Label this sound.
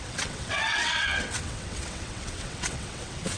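chicken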